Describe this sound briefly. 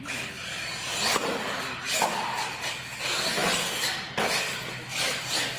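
Radio-controlled monster trucks running on a concrete floor: motors whining and revving up and down, tyres scrubbing, with repeated knocks from landings and hits on wooden ramps.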